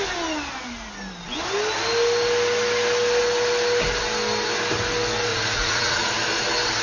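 Vacuum cleaner running. Its motor whine slides down in pitch over the first second and a half, then quickly climbs back to a steady high whine.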